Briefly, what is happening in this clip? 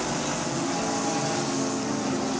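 Engines of a pack of GT race cars running together as they roll past behind a pace car, a steady, dense mix of overlapping engine notes.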